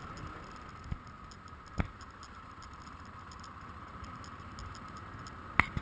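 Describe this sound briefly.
BMW motorcycle riding along a corrugated, stony dirt track: a steady running rumble, with a handful of sharp knocks from the rough surface.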